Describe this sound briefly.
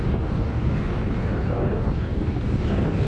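Steady wind buffeting on the microphone of a moving action camera: a constant low rumbling noise with no clear engine note.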